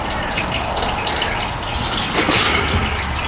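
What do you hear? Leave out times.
Engine oil dripping and trickling from the sump drain hole into a drain pan, with a few sharp knocks.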